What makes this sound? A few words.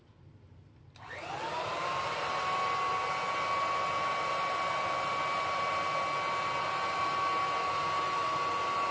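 vacuum cleaner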